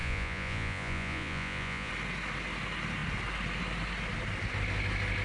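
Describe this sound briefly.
M998A1 HMMWV's 6.2-litre V8 diesel engine idling steadily with a low rumble.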